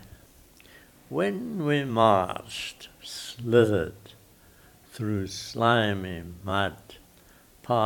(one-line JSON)
{"title": "University of Kwa-ZuluNatal, CCS, South Africa - Dennis Brutus, when we marched through Alex...", "date": "2009-02-05 14:23:00", "description": "Dennis recites “Memory”, a poem picturing a march through Alexandra in 2004. This is the poem we then continue talking about in our conversation…\nThe poem and further clips from the recording with Dennis are included in remix in the radio play LONG WALK 2009. A playlist of clips from the radio play is archived here:", "latitude": "-29.87", "longitude": "30.98", "altitude": "145", "timezone": "Africa/Johannesburg"}